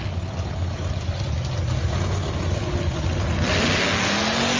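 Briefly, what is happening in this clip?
Drag cars' engines idling with a heavy, uneven rumble.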